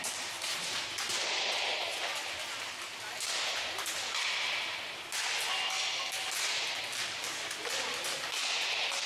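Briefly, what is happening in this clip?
Inline hockey warm-up: repeated sharp cracks of sticks hitting the puck and of pucks striking the boards and goal, scattered irregularly throughout, with players' voices in between.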